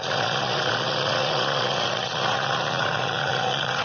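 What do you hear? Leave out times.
Scroll saw running steadily with its blade cutting through a hardwood bowl blank, a steady low motor hum under the rasp of the blade.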